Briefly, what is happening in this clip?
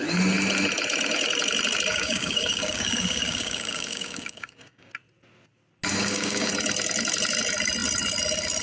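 Sewing machine running in three bursts of stitching, a fast even rattle.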